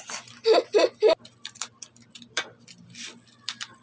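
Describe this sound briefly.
Clear plastic packet of gel blaster beads crinkling and rustling as it is opened.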